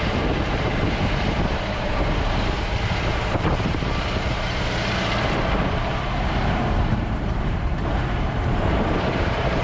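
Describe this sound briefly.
Jeep engine running steadily while driving a rough, unpaved road, heard from inside the cab, with a constant low rumble and road noise from the tyres and body.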